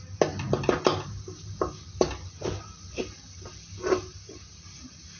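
A spoon scraping and clinking against a metal kadai in irregular strokes while a spiced onion-tomato masala is stirred, over a steady faint sizzle of the frying mixture.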